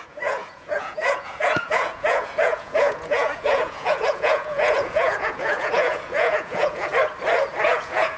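Belgian Malinois barking continuously in a rapid, even run of about three barks a second.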